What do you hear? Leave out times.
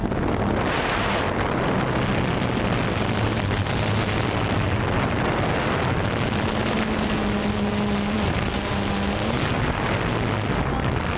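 Drone's motors and propellers running steadily, heard through the camera it carries, with wind rushing over the microphone.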